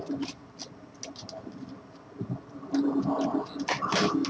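Plastic laptop screen bezel being pried off with a pry tool: scattered sharp clicks as its clips let go, then from about three seconds in a rougher, louder rubbing of plastic on plastic.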